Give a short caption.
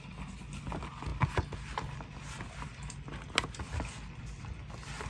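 Close-up paper-crafting sounds: paper and stationery rustling and sliding on a desk, with scattered sharp taps and clicks.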